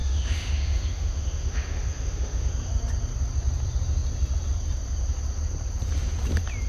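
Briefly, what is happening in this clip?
A steady high-pitched insect chorus over a constant low rumble, with a couple of faint short chirps and light clicks.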